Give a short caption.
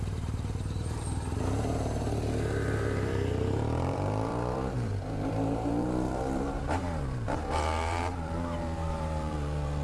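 BMW R1200GS boxer-twin engine idling steadily.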